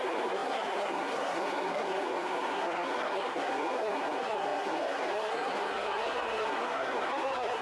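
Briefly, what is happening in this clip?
Freight train of tank wagons passing close by at speed, with the steady noise of its wheels running on the rails.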